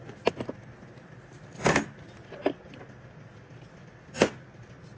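Metal-on-metal clinks and knocks from TH350 transmission internals as the upper planetary gearset is worked loose and lifted out of the case. About six sharp knocks, the loudest about two seconds in and another about four and a half seconds in, over a steady low hum.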